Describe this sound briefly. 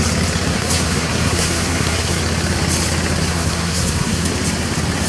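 Outdoor street ambience: a steady low hum of traffic and engines with indistinct voices of passersby.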